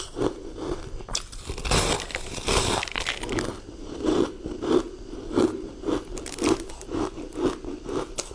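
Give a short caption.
Crunching and chewing of a frozen pink ice slab bitten off in chunks: a dense run of crisp crackles, with a few louder bites standing out.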